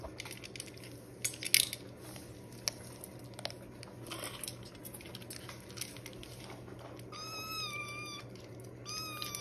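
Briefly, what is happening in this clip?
Kittens eating from a metal bowl, with small clicks and chewing, and high kitten meows.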